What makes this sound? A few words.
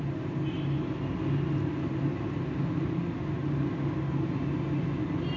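spatula and pan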